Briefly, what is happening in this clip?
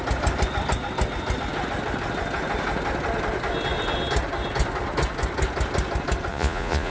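Small green single-cylinder stationary diesel engine running steadily.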